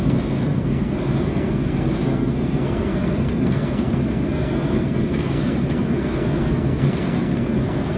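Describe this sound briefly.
Automatic car wash machinery running, heard through the car's closed cabin: a loud, steady, deep rumble.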